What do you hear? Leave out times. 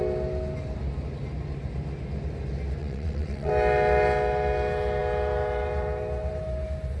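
Kansas City Southern F-unit diesel locomotives passing close by, sounding their multi-note air horn in four blasts, the third shortest: the long-long-short-long signal for a grade crossing.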